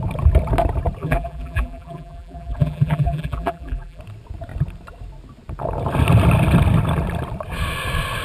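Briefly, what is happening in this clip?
Scuba diver breathing through a regulator underwater.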